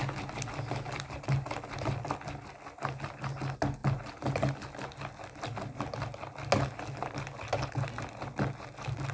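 Wire balloon whisk beating thick cake batter by hand in a plastic bowl: a fast, irregular run of light clicks and taps as the wires hit the bowl, over a low steady hum. This is the semolina being beaten into the egg, sugar, oil and milk mixture.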